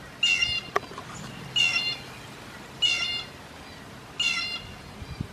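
Yellow-bellied sapsucker giving its nasal, cat-like mewing call four times, evenly spaced about a second and a quarter apart.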